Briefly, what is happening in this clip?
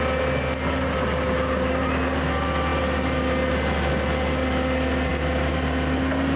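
Fiat Hitachi EX165 tracked excavator running steadily under load, its diesel engine rumbling with a whine whose tones shift up and down as the boom and bucket move.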